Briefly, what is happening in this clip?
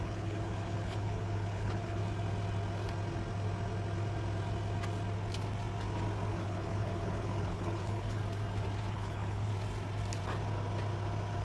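A steady low hum, like a machine or electrical drone, holds at an even level throughout. A few faint ticks of pencil and ruler on pattern paper sound over it.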